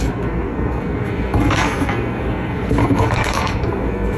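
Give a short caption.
Scattered small clicks and knocks.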